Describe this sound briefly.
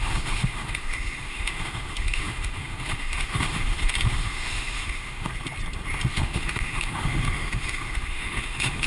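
Mountain bike riding over a dirt single track: a steady low rumble from the ride, with frequent short rattles and knocks from the bike jolting over the bumpy trail.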